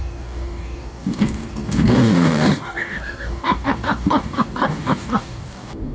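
A loud rustling clatter lasting most of a second, about two seconds in, as a cat drops from a wicker chair onto a plastic trash can lined with a bag. It is followed by a person laughing in a quick run of short bursts, about five a second.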